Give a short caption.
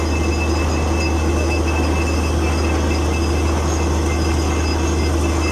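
Borewell drilling rig running at a steady, unbroken drone while drilling, with water spraying out around the drill pipe at the bore head: the bore has struck water.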